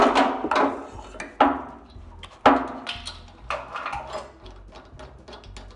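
Sharp metallic clinks and clanks with short ringing: four loud ones in the first four seconds, then lighter ticks. They come from steel hydraulic hose fittings being handled and threaded onto a tractor loader's control valve.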